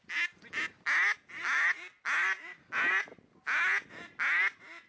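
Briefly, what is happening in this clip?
Mallard-style duck quacking.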